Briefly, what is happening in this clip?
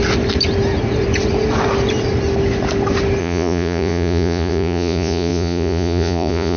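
A troop of macaques feeding.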